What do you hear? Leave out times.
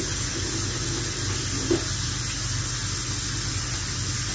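Kitchen sink tap running steadily while hands are washed under it, with a few faint knocks.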